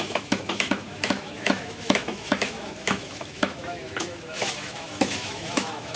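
Heavy knife chopping a fish fillet into chunks on a thick wooden block: a quick, uneven run of sharp knocks, about three to four a second.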